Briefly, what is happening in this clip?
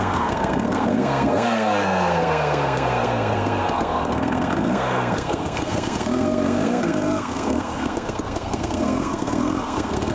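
Dirt bike engine being ridden hard, revving up and easing off over and over, its pitch climbing in repeated sweeps and dropping back as the throttle closes.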